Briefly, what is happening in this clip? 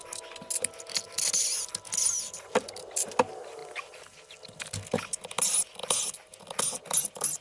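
Small tools, bits and plastic truck parts being handled: a string of irregular clicks and rattles.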